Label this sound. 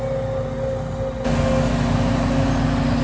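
excavator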